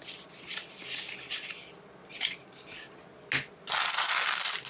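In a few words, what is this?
card pack wrapper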